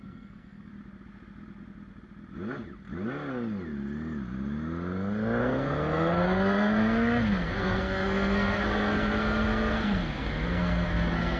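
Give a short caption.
Honda CBR1000RR Fireblade's inline-four engine idling at a stop.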